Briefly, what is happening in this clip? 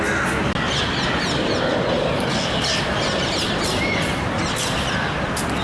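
Birds calling over steady outdoor background noise, with many short calls scattered throughout.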